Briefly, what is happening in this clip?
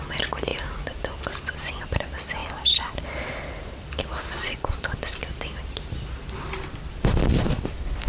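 Fingers squishing and pressing a grainy foam slime full of beads close to a phone microphone, making many small sticky crackles and pops.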